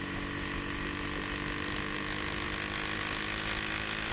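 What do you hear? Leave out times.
1970 BSA Starfire 250's single-cylinder four-stroke engine pulling on the move, heard from onboard.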